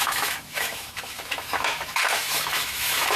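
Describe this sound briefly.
A large sheet of Tant origami paper being handled and folded by hand.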